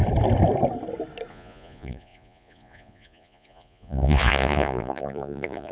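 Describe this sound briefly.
A diver's breathing regulator underwater.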